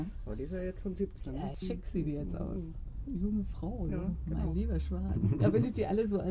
Harrys Hamburger Hafenbasar
Aus der Serie "Immobilien & Verbrechen". Die geheimen Kellersysteme von St. Pauli und ihre Erfinderinnen.
Keywords: Gentrifizierung, St. Pauli, Chinatown, Hafenstraße, NoBNQ - Kein Bernhard Nocht Quartier
Hamburg, Germany, 31 October